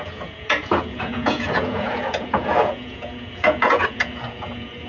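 Metal spoon scraping and knocking against the sides of an aluminium pot while stirring raw minced meat with spices, giving scattered sharp clicks with a cluster of louder knocks about three-quarters of the way through.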